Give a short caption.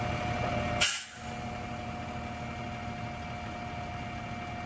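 Freightliner M2106 dump truck's diesel engine running while its hydraulic hoist raises the dump bed.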